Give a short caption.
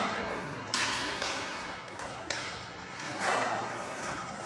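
Skateboards on a concrete skatepark floor.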